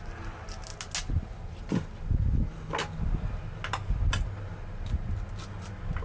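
Kitchen knife slicing kernels off a fresh sweetcorn cob over a stainless steel tray: scraping cuts, with a few sharp clicks and low knocks along the way.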